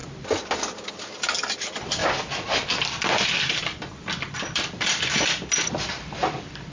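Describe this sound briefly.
Back-and-forth rubbing strokes of a hand tool on the flesh side of thick leather. A few scattered strokes come first.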